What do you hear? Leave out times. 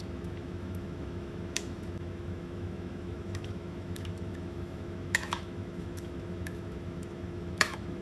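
Metal spoon clinking and scraping against a plate at irregular moments as it presses grilled eggplant into beaten egg, over a steady low background hum.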